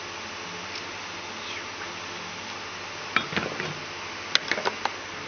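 Metal hand tools (pliers and circlip pliers) clinking and clattering as they are set down among brake caliper parts in a plastic parts tub, in two short clusters past the middle and near the end, over a steady background hiss.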